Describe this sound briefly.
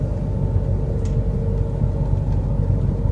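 Shanghai Transrapid maglev train heard from inside the passenger cabin: a steady low rumble with a faint whine that slowly rises in pitch, as the train gathers speed.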